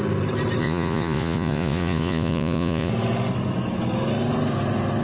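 A military tank's engine running steadily while the tank is on the move.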